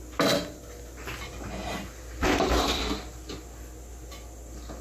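Metal utensils and cookware clattering: a single sharp knock about half a second in, then a short run of clinks and knocks about two and a half seconds in.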